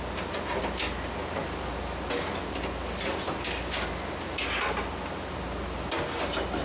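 Scattered, irregular small clicks and taps as rubber anti-vibration grommets are handled and pushed into the fan-mount holes of a PC case, over a faint steady low hum.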